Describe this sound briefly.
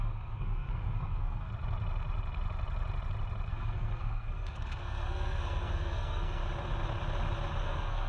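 Motorcycle engine running under way, heard through heavy wind rush on a bike-mounted camera's microphone.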